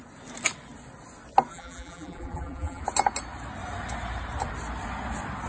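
A small metal tin of polish and its lid being handled with gloved hands while wadding is pulled out. There is a sharp metallic click a little under one and a half seconds in and a few lighter clicks around halfway. A low rumble builds from about halfway.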